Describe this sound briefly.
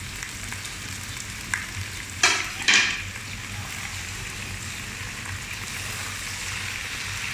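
Okra and mutton sizzling as they fry in a wok while being stirred, a steady hiss throughout.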